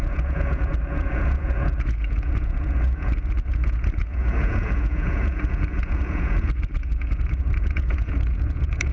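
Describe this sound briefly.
Loud, steady wind rush buffeting an action camera's microphone as a road bike descends at speed.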